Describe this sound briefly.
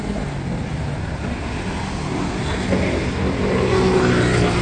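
Vehicle noise.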